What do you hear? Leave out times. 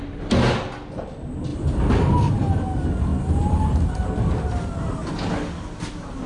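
An electric pallet truck pulling a loaded pallet across a truck trailer's floor.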